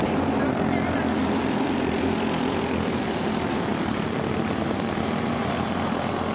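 A pack of racing go-karts with small engines running hard around a dirt oval, a steady, unbroken engine drone.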